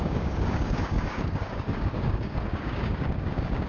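Steady wind buffeting on the camera microphone while riding an electric motorcycle at road speed.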